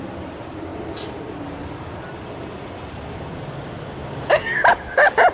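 Steady low rumble of parked semi trucks idling. Near the end, a quick run of about six loud, sharp sounds close to the microphone.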